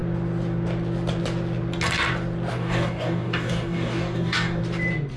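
Rustling and light clicks from handling a soft padded GoPro case and its plastic packaging, the strongest about two seconds in. Under them runs a steady low hum that cuts off shortly before the end.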